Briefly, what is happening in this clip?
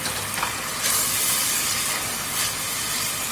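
Onions and ground spices sizzling in oil in an enamelled cast-iron pot as the masala is fried down, with a steady hiss. A wooden spatula stirs and scrapes through it a few times.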